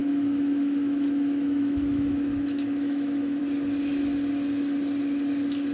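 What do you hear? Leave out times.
Aerosol can of black ebonising lacquer spraying a thin coat onto a flat wooden panel.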